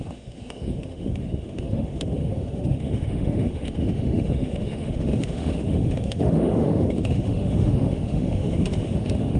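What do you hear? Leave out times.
A mountain bike rolling down a dirt track: the tyres run over dirt and gravel and the bike rattles and clicks over the bumps. It gets louder as the speed builds.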